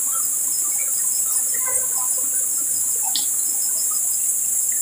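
Steady high-pitched chorus of insects in tropical forest, with a few faint scattered rustles and a short click about three and a half seconds in.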